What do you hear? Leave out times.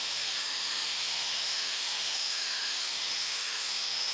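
Electric power sander running steadily on log walls: a continuous high whine, wavering slightly in pitch, over a grinding hiss.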